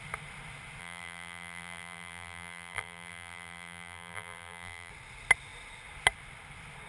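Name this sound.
wind noise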